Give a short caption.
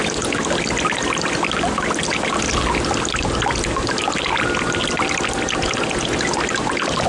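Water trickling and pouring in a stone birdbath, with irregular small splashes as a chickadee bathes, dipping and flicking its wings in the water.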